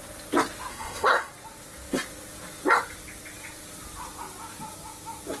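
A dog barking four times in about two and a half seconds, the second and fourth barks the loudest.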